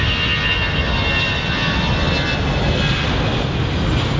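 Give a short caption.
Airbus A320-family airliner's twin jet engines running as it rolls along the runway: a high whine over a steady rush.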